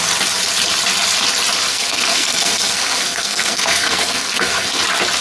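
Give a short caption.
Khoira fish frying in hot oil in a karahi: a steady sizzle with scattered crackles, while a metal spatula turns the fish.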